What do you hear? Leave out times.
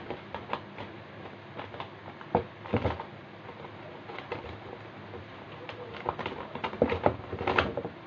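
Clear plastic packaging rustling and crinkling in irregular bursts as it is handled and unfolded, over a steady background hiss.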